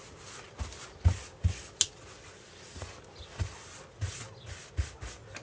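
A wipe rubbed back and forth over a sheet of laminated plastic on a tabletop: irregular wiping strokes, with a few soft knocks, the loudest about a second in.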